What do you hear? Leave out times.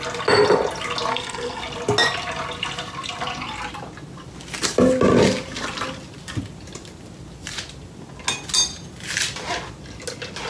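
Stainless steel kitchenware handled while straining cucumber juice.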